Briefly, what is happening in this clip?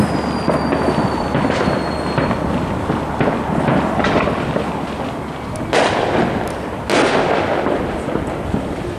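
Fireworks going off: a dense run of crackling pops and bangs.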